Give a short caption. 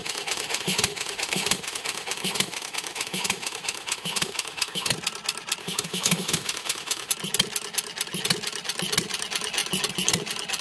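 A 1/3-scale Red Wing air-cooled four-stroke hit-and-miss model engine running. A fast, steady mechanical clatter carries on throughout.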